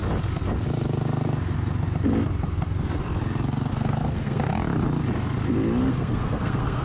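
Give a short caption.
Yamaha YZ250X two-stroke dirt bike engine running on a trail ride, its pitch stepping up and down with throttle.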